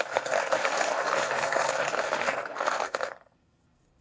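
Team poker chips rattling and clattering as they are shaken and stirred in a container to draw one at random. The dense clatter stops abruptly about three seconds in.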